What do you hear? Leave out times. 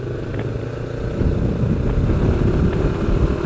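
Motorcycle engine running while riding, heard from the bike with low wind rumble on the microphone.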